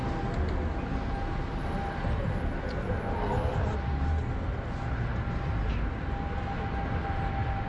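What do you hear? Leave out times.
City street traffic heard from a moving bicycle: a steady mix of car and truck noise with a deep rumble, plus a faint steady tone.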